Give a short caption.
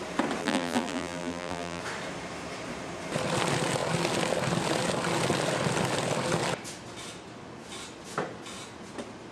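Cake-factory production noise: scattered clatters and knocks of equipment and trays.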